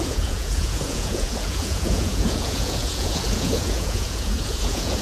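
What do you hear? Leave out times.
Wind on a lake shore.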